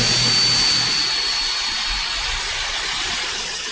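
Steady hiss of background noise with no speech, with a faint high whine in the first two seconds that fades away.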